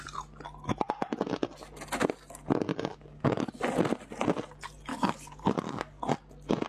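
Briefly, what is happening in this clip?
Hard clear ice being bitten and chewed close to the microphone.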